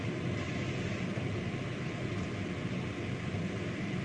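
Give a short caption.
Stone pestle grinding a mortar full of chili-tomato sambal.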